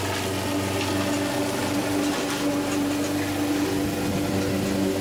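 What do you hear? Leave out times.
Honda HR194 push mower's engine running steadily at cutting speed while the mower cuts grass set very low.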